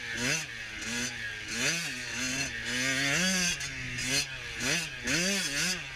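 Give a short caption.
Dirt bike engine heard close up from the bike, revving up and dropping back over and over through the gears.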